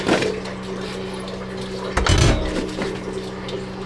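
Plastic bowl and colander knocked and set down at a stainless-steel kitchen sink: a couple of light clicks at the start and one loud knock a little over two seconds in, over a steady low hum.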